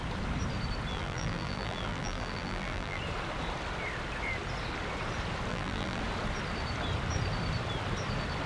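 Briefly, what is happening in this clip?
River water flowing and lapping against a rock ledge at the water's edge, a steady rushing, with short high bird chirps scattered through it.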